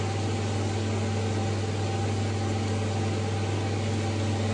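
Steady low hum with an even hiss over it.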